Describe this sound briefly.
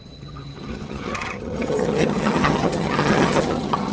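Tamiya CC-01 RC crawler's 55-turn brushed electric motor and gears whirring as it drives through shallow muddy water, tyres splashing and churning.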